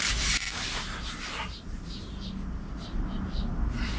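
A pencil scratching a mark onto a film-faced plywood board in the first second or so. After that a low background with a few short, faint high chirps.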